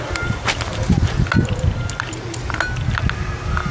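Footsteps and movement on loose rubble and stones: a handful of sharp clicks and crunches spread through, over a low rumble.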